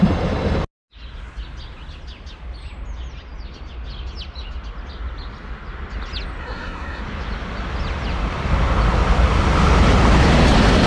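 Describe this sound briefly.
A train of red double-deck coaches rolling past a platform.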